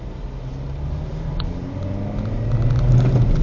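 Car engine heard from inside the cabin, revving up as the car pulls away and accelerates, its pitch and loudness rising over about three seconds. A couple of short sharp clicks sound near the start and about one and a half seconds in.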